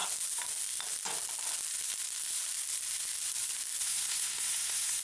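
Sliced onions and diced scallion sautéing in a little coconut oil in a stainless-steel skillet on low heat: a steady sizzle with scattered small pops.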